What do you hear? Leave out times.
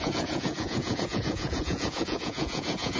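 Sand and fine gravel being sifted through a wooden-framed wire-mesh sieve set on a plastic basin.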